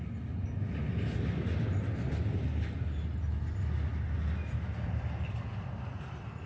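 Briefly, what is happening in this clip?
BNSF double-stack intermodal freight train rolling past, its cars rumbling steadily over the rails.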